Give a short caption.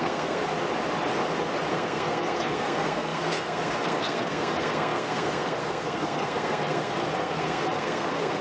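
Heavy demolition excavators working steadily: a long-reach Liebherr R 950 Demolition and wheeled excavators running their diesel engines and hydraulics, with masonry crumbling as the long front tears into the building.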